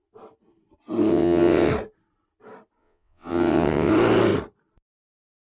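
Bear vocalising: short soft huffs, then two loud growls about a second long each, one starting a little over half a second in and the other about halfway through, with a further huff between them. The sound cuts off abruptly near the end.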